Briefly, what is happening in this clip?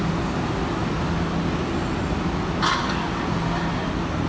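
Trensurb electric commuter train at the platform with a steady low hum.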